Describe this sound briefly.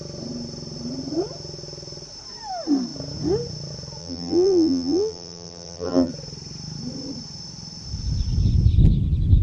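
African lions growling and snarling during copulation.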